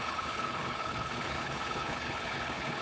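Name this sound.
sewing machine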